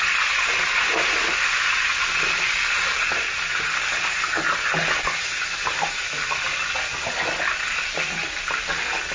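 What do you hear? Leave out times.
Chilli paste frying in a stainless-steel wok: a steady sizzle, with a metal ladle scraping and knocking against the pan.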